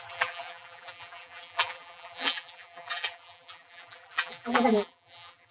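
Scattered clinks and taps of a metal spoon and chopsticks against a wide pan and bowls, with a short spoken word near the end.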